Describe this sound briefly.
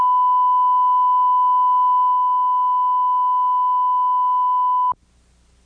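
Steady single-pitch test tone.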